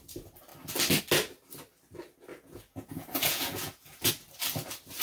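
Handling noise from a cardboard shipping box being opened: irregular rustling, scraping and knocks, with louder crackles about a second in and a longer scrape about three and a half seconds in.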